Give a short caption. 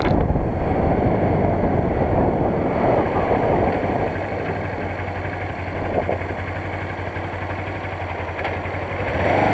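Suzuki GS500 motorcycle, an air-cooled parallel twin, running on the road with wind and road noise.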